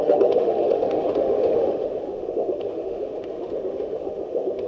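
Muffled bubbling, gurgling water with scattered small ticks, easing slightly after about two seconds.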